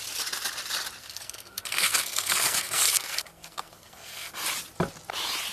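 Push broom sweeping across paver stones: uneven, scratchy swishes of the bristles, with a single knock about five seconds in.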